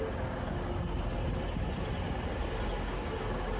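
A train running steadily, a constant low rumble with a steady hum over it.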